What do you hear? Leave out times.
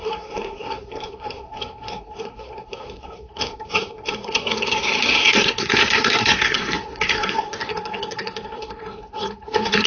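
A plastic ball rolling and rattling through a plastic block marble run, circling around the funnels and clicking as it drops from piece to piece.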